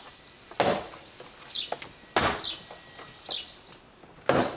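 Plastic retaining clips of a BMW E90 door trim panel snapping loose, three sharp pops a second or two apart as the panel is pried off the door. A bird repeats a short falling chirp about every two seconds.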